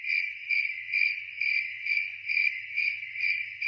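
Cricket chirping in a steady, even rhythm, about two chirps a second, fading out near the end.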